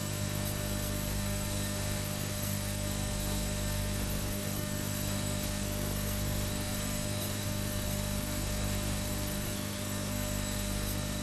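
Steady hiss with a low electrical hum and faint fixed whine tones, with no other sound.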